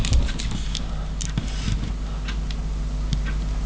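Light clicks and clinks of heavy metal 1/35 scale tank track links shifting against each other as the track is flexed in the hands, a few scattered clicks mostly in the first two seconds, over a low steady hum.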